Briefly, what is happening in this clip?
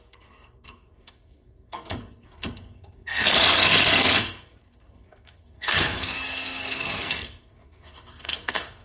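Cordless impact wrench hammering on a wheel-stud nut at the bare front hub, in three longer runs and one short burst, the last run quieter. Light metallic clicks and clinks follow as the parts are handled.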